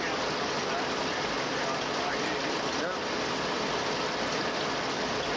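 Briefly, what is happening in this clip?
Six-spindle Cone automatic lathe running under cut, cutting oil gushing and splashing over the tools and work, a steady loud machine noise with a constant hum.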